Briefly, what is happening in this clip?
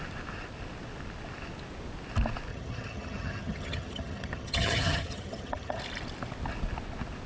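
River water lapping and sloshing against shoreline rocks.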